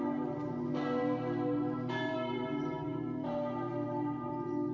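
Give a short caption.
Full peal of four swinging church bells tuned B2, D3, E3 and G3 (two cast in 1804, two in 1855), ringing together.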